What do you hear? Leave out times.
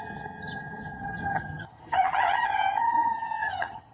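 Roosters crowing one after another, about ten long cock-a-doodle-doo crows from different birds, each cut off abruptly as the next begins.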